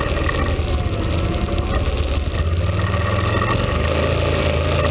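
ATV engine running steadily as the quad rides along, heard on board, with a constant low drone.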